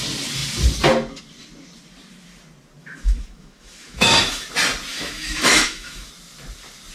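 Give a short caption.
Kitchen sounds.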